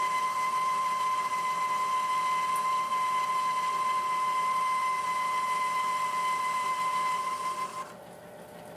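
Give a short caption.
South Bend 10-inch metal lathe running with a boring tool cutting inside the bore of a cast steel tractor governor arm.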